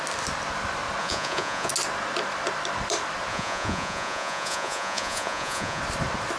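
Light metal clicks and taps of a small hand tool and parts being handled on a carburetor, over a steady low hum, with one sharper click about halfway through.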